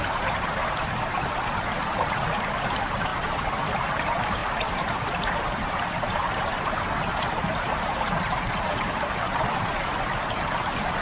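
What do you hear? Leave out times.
A steady, unbroken recorded water sound: flowing, lapping water with no pauses or changes.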